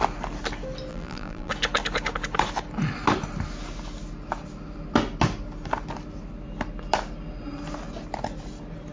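Small cardboard earbud boxes being handled and set down on a table: a series of sharp taps and knocks at irregular times, with a quick run of small clicks about two seconds in.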